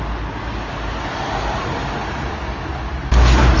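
Steady background noise, an even hiss over a faint low hum, with nothing sudden in it. A stronger low rumble comes in near the end, just as talking starts.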